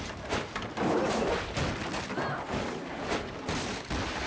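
Wooden planks and lumber crashing down in a dense, continuous clatter of hard impacts.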